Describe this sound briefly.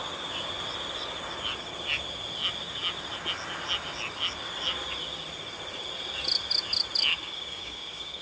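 Night chorus of crickets trilling steadily, with frogs calling now and then.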